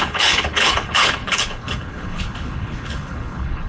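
A hand socket ratchet turns out a 12 mm horn-mounting bolt in a quick run of ratcheting strokes, about three a second. The strokes thin out and grow fainter about halfway through as the bolt comes loose.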